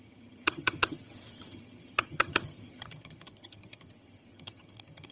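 Typing on a computer keyboard: two quick groups of three louder keystrokes, then a run of lighter, faster key taps, over a faint steady hum.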